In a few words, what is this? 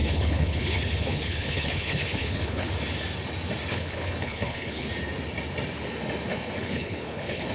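passenger train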